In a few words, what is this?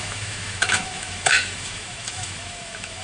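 animal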